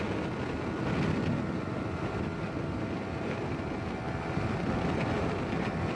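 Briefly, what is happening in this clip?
Yamaha sport motorcycle's engine running at highway speed, about 115 to 125 km/h, with heavy wind rush on the rider's microphone. The engine note drifts slowly lower.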